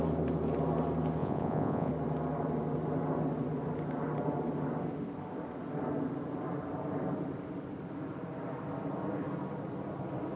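Electric train running along the line: a dense rumble with a steady low hum, loudest at first and then slowly fading.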